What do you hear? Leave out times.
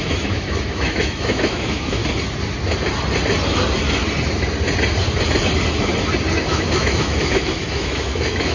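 Freight train cars (lumber-loaded flatcars, tank cars and boxcars) rolling past: a steady rumble of steel wheels on the rails.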